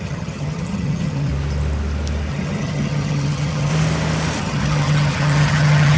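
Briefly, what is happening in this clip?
1992 Ford F350 truck's engine running as the truck drives off across the lot.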